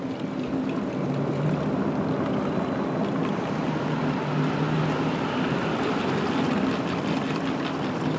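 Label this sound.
roller test stand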